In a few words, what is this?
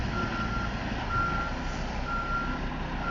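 backup alarm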